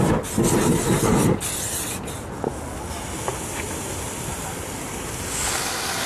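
Chicken skewers and wings sizzling on a hot Weber barbecue's grill and hotplate, a steady hiss that grows a little louder near the end. A few knocks and clatters of food being laid on the grill come in the first second and a half.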